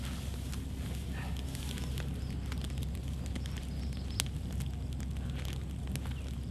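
Bonfire of dry hay and sticks burning hard, with constant crackling and popping and one sharp, loud snap about four and a half seconds in.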